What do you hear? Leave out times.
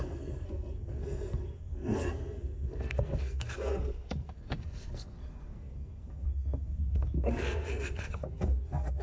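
Subaru Sambar kei truck engine running as a steady low rumble.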